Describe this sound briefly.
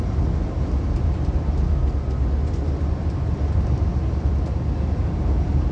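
Steady low drone of a Neoplan Tourliner coach's diesel engine and road rumble, heard from inside the cabin at highway speed.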